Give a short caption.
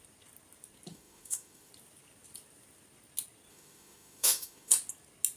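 Close-miked wet eating sounds from a man eating by hand: scattered short lip smacks and chewing clicks.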